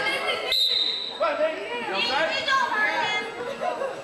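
A referee's whistle gives one short steady blast just under a second in, over the chatter of spectators' and players' voices in a gym.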